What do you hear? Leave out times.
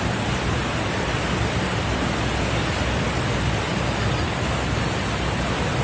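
Steady, unbroken rushing noise of water from the Horseshoe Falls and the tour boat's churning wake.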